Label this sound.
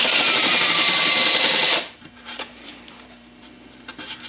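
drill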